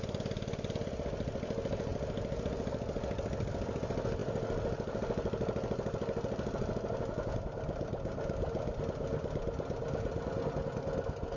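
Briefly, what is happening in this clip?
Small wooden boat's motor running steadily under way.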